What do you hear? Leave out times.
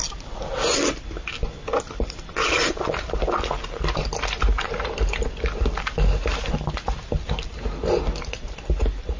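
Close-miked eating sounds: a person chewing and crunching food in the mouth, a steady run of irregular crackles and clicks with a few louder bites now and then.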